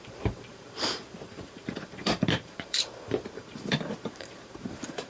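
Latches of a hard plastic rifle case being unclipped to open it: a scatter of sharp plastic clicks and knocks, the loudest a pair of snaps about two seconds in.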